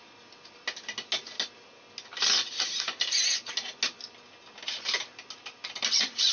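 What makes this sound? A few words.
cordless drill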